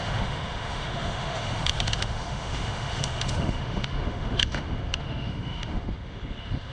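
Steady low rumble of street traffic. About one and a half seconds in comes a quick run of clicks, then a single sharp click near the middle, and a few short high chirps in the second half.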